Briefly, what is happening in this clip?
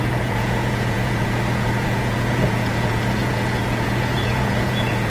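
Room tone.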